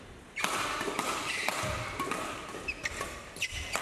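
Badminton rally: rackets striking the shuttlecock in several sharp hits, with players' feet thudding on the court floor, starting about half a second in.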